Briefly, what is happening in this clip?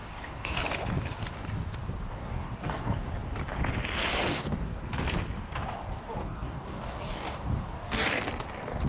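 Wind buffeting a camera microphone and tyres rumbling over a dirt trail as a downhill mountain bike rides fast through woodland, with frequent knocks and rattles from the bike.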